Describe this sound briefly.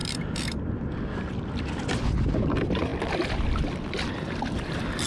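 Clicks and knocks of fishing rod, reel and gaff handling on a plastic kayak while a hooked yellowfin tuna splashes alongside at the surface.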